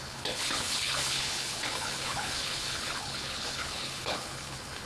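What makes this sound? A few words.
wok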